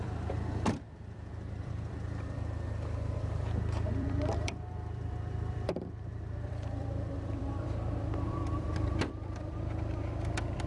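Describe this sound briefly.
A 1990 BMW 318i's four-cylinder engine idling with a steady low hum. Over it come several sharp clicks and knocks of hands handling the car.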